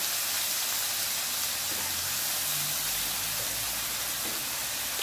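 Beef and shredded vegetables sizzling steadily in a hot wok, with soy sauce just poured in hissing on the hot pan.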